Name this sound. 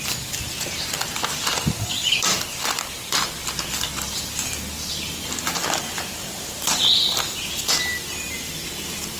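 birds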